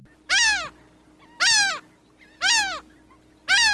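Seagull calling: four loud, falling cries about a second apart.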